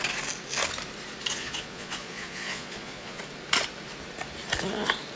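Hot Wheels blister pack being pried and torn open by hand: crinkling of stiff clear plastic and card, with a handful of sharp snaps and cracks spread through it.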